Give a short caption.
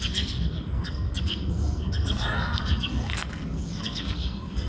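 Small birds chirping in many short, quick calls, over a low steady rumble, with a few sharp clicks.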